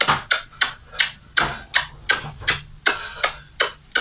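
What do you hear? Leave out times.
A person's lips smacking in a rapid string of kisses on a small dog.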